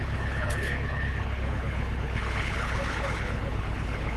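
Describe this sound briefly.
Volvo BV 202 tracked vehicle's four-cylinder petrol engine running steadily under load as the vehicle crawls through deep mud and water, with a faint whine that drifts up and down in pitch.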